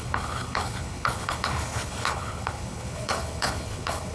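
Chalk writing on a chalkboard: a string of sharp little taps and scratches, about three a second, as each letter is struck and drawn.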